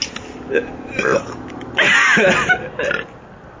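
A person gagging and sputtering on a mouthful of dry pre-workout powder, with short throaty noises and one loud, strained vocal outburst about two seconds in.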